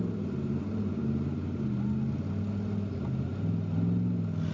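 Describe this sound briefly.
Lifted mega trucks' engines revving and pulling hard off-road, the pitch rising and falling with the throttle.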